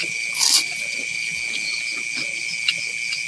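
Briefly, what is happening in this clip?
Crickets chirring in one steady high tone, over small clicks and smacks of hands eating rice off banana leaves.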